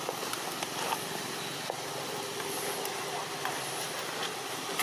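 Steady outdoor background hiss with a faint hum, broken by a few short sharp clicks, the loudest about two seconds in.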